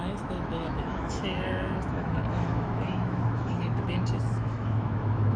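Steady low rumble of road traffic and a running vehicle engine, growing stronger about halfway through, with brief snatches of a voice.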